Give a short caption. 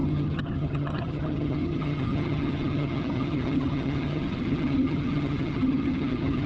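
Vehicle engine running steadily at cruising speed, with wind and road noise, picked up by a camera mounted on the moving vehicle.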